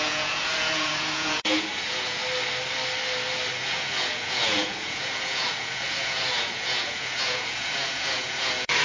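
Handheld electric angle grinder with a wire cup brush running against the rusty steel edge of a truck's cargo bed, a steady motor hum with a hiss of scouring, its pitch dipping briefly as it is pressed in. The sound cuts out abruptly twice.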